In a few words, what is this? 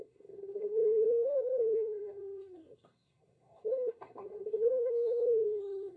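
dove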